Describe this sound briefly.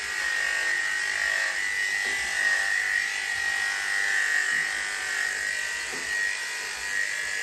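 Wahl KM-series electric dog clippers running steadily through a terrier's coat, a constant high-pitched hum as the hair is shaved short in a pre-clip.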